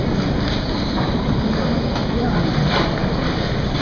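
Steady room noise of an auditorium with faint murmur and rustling from the audience and seated players, and a couple of faint clicks; the band is not playing.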